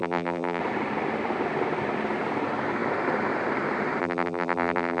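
CEC Deluxe 48-inch ceiling fan with curved blades running at speed: a steady, even whoosh of moving air.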